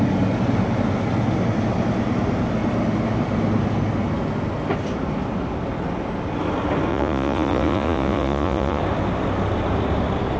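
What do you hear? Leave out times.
Diesel engine of a heavy tractor-trailer running at low speed as it hauls an E5 series Shinkansen car past.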